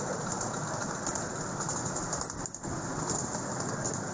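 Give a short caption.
A 7¼-inch-gauge miniature steam train running along its track, heard from the carriage behind the locomotive: a steady rushing noise of wheels, steam and moving air, with scattered small clicks and a few sharper ticks from the rails.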